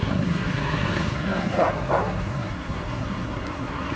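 A dog barking, two quick barks about halfway through and another starting right at the end, over the steady low rumble of street traffic.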